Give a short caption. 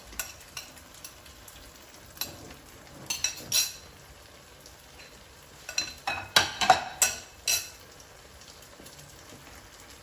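Spatula stirring and scraping in a nonstick frying pan of sizzling pork-and-tofu sisig.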